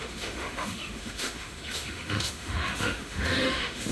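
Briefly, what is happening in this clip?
Pigs eating at a feed trough: a run of short chomping clicks and snuffles.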